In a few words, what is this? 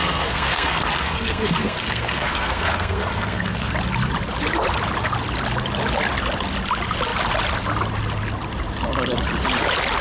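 river water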